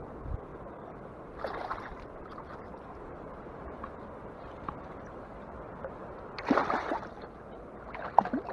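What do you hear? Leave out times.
A hooked nase thrashing and splashing at the water's surface in several short bursts.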